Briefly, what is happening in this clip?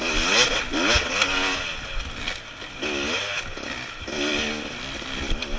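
Dirt bike engine being ridden hard off-road, revving up and down again and again as the throttle is worked and gears change, with clattering knocks from the bike over rough ground.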